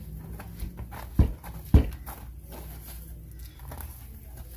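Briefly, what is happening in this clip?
Hands punching down and pulling risen bolillo dough in a plastic bowl: soft sticky squelches and small clicks.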